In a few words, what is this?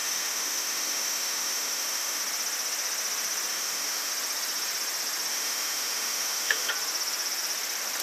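insects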